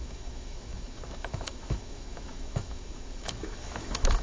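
Scattered clicks of a computer keyboard and mouse over a low room hum, with one louder knock near the end.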